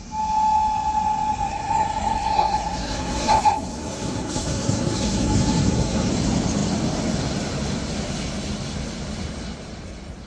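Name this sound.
train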